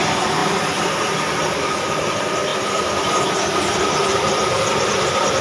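Old stationary diesel engine running steadily and driving belt-driven milling machinery, a continuous fast mechanical clatter with a steady tone above it.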